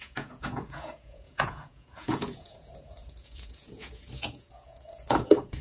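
Light kitchen handling sounds: scattered clicks and knocks of a glass pan lid and tongs against a frying pan, with a soft hiss in the middle. The sharpest knock comes near the end as the wrap is set down on a ceramic plate.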